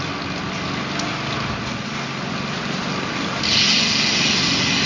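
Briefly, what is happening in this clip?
Riding noise of a road bike under way: wind rushing over the camera microphone and tyres rolling on a concrete street.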